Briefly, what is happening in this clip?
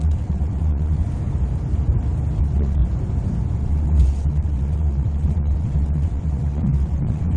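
Steady low rumble of an ITX-Saemaeul electric multiple-unit train running at speed, heard from inside the passenger cabin.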